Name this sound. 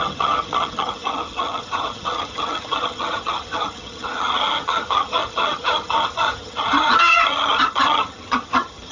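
chicken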